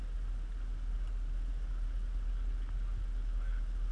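Boat engine running at low speed, a steady low rumble.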